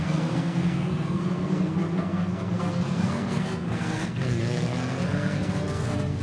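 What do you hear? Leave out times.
A field of banger racing cars' engines running hard around the oval, several engine notes rising and falling over one another as cars accelerate and lift off.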